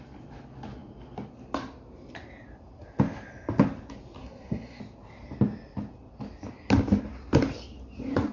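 Wooden spoon stirring thick glue slime in a plastic tub, with irregular knocks of the spoon against the tub. The knocks come more often and louder from about three seconds in.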